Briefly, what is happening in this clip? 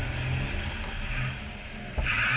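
A BMW 525 TDS's straight-six turbodiesel running at low road speed, a low steady hum that shifts slightly in pitch.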